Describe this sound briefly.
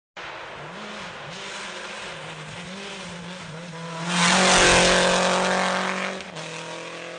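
Rally car at speed on a gravel stage: its engine note rises and falls as it approaches. It is loudest.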